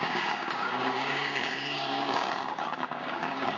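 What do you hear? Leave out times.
Mitsubishi Lancer Evolution rally car's turbocharged four-cylinder engine revving hard at full throttle, its pitch climbing and dropping again and again through gear changes as it passes, with tyre and gravel noise from the road.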